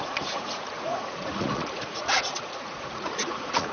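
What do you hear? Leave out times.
River water rushing and lapping along an aluminium boat hull, with scattered knocks and clicks.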